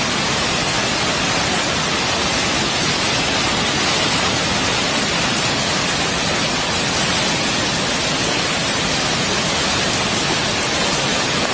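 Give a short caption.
Floodwater pouring over a waterfall into a swollen, churning river: a loud, steady rushing with no breaks.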